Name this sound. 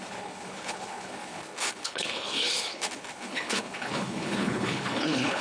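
click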